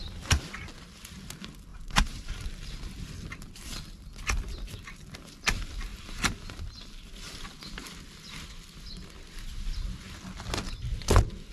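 A fire of dry leaves and branches crackling, with sharp snaps at irregular intervals over a faint hiss.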